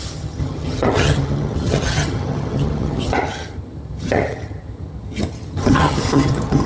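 A kitchen knife chopping ripe tomatoes on a wooden cutting board, one sharp knock of the blade on the board about every second. Near the end the chopped pieces are tipped off the board into a stainless steel pot, with a short cluster of knocks and soft thuds.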